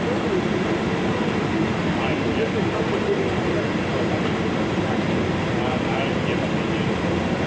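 Steady, even engine noise with a faint constant hum, under faint distant voices.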